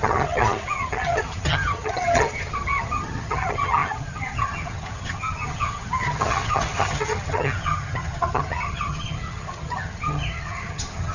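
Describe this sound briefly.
Chickens clucking softly, with many short calls scattered throughout.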